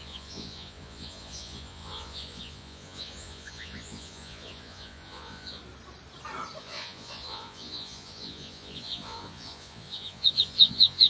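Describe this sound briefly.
Ducklings peeping.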